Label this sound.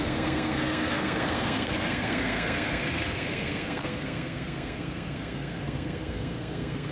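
road traffic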